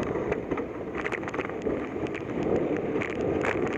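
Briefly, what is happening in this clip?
Wind and tyre noise of a bicycle riding on a wet road, heard through a handlebar-mounted camera.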